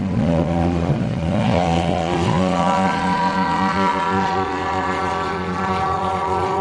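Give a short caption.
Radio-controlled aerobatic model airplane's engine and propeller running in flight.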